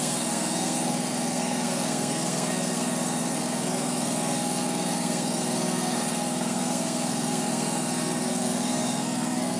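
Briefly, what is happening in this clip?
A stationary diesel engine runs steadily, driving a homemade table circular saw as its blade rips through a large timber.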